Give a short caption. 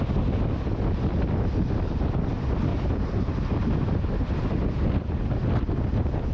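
Steady wind rush on the microphone of a motorcycle-mounted camera, with the motorcycle's engine and tyre noise underneath, at highway speed.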